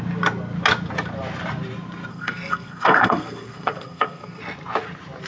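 Scattered small plastic-and-metal clicks and knocks as the starting relay is worked loose and pulled off a freezer compressor's terminals, with a louder rattling cluster about two and a half seconds in.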